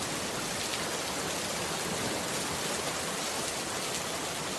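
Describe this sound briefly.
Steady rain falling, an even hiss with scattered sharper ticks of individual drops striking.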